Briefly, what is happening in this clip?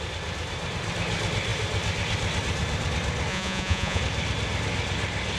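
Canadian National GE C44-9W and C40-8M diesel-electric locomotives passing close by, their engines running under load.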